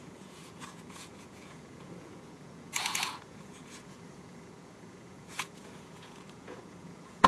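Hands handling a plastic-bodied electric screwdriver: a brief rasping clatter about three seconds in, then a couple of sharp clicks, the loudest near the end. No motor running.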